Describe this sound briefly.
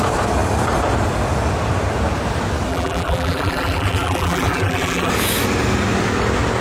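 Road traffic.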